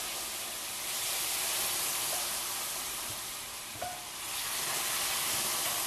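Chicken broth poured slowly into a hot stainless skillet, sizzling and steaming as it hits the pan. The sizzle swells twice, easing briefly about four seconds in.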